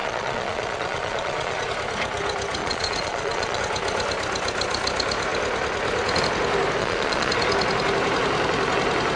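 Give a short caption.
Farmall Super C tractor's four-cylinder gasoline engine running steadily under load as it drags loosened dirt.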